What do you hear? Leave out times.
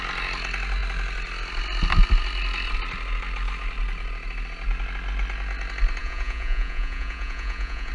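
Holzknecht HS 410 two-stroke chainsaw idling steadily between cuts, with a few knocks and clatters.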